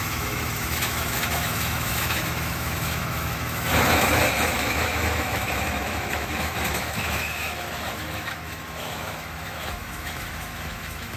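Tractor engine running under load, driving a rear-mounted Vandaele Forestmaster forestry mulching flail whose rotor shreds brush and saplings. About four seconds in the shredding noise jumps louder as the flail bites into the scrub, then eases off gradually.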